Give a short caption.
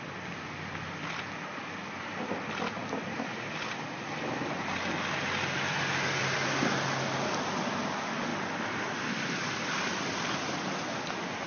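Cars driving through floodwater covering the road, tyres hissing and spraying water as they pass, with their engines running underneath.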